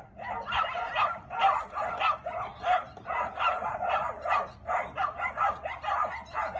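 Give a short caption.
A litter of 13-week-old Labrador retriever puppies barking and yapping nonstop, several at once in rapid, overlapping barks.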